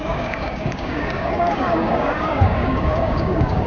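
Basketball game sounds: a crowd of voices chattering throughout, with a basketball bouncing on the court now and then.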